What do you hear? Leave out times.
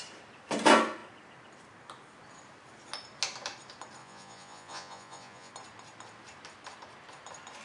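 Scattered metallic clinks, knocks and scrapes of hand tools and engine parts as the air cleaner cover and filter are taken off a lawn mower engine.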